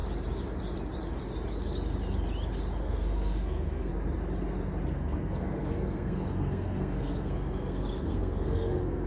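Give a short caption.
Outdoor ambience on a hilltop above a city: a steady low rumble from wind and the distant town.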